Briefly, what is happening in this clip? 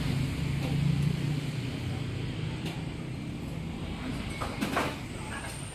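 A motor vehicle passing on the road.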